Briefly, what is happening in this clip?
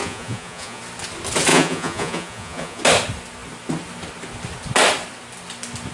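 Household knocking and clatter: several soft knocks and some rustling.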